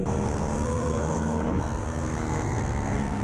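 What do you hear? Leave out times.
Sport quad (ATV) engines running at full throttle in a drag-race run, the camera quad's own engine loudest and close to the microphone.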